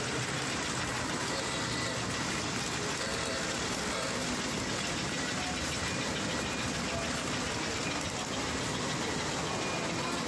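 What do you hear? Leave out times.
Model trains running on a layout's track: a steady rolling rumble and whir that carries on unbroken.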